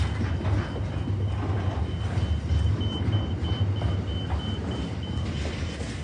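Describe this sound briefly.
Freight train's loaded container wagons rolling past: a steady low rumble of wheels on rail, with irregular clicks and knocks and a faint high whine that comes and goes.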